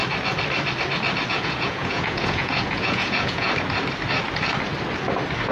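Metal file rasping along a multitool's knife blade in quick, light strokes, sharpening its blunt edge, with a few sharper clicks near the end as the tool is handled.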